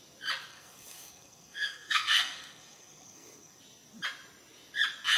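Amazon parrot calling in loud squawks: a single call about half a second in, a quick run of calls around two seconds, another single call just after four seconds, and a run of three calls near the end.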